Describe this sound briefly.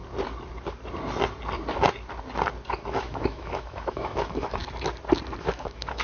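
Close-up mouth sounds of eating.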